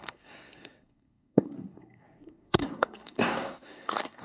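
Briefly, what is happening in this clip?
Running footsteps crunching on gravel.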